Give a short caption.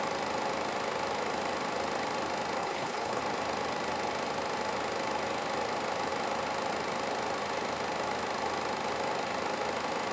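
Home-movie film projector running: a steady mechanical whir and clatter from its motor and film transport.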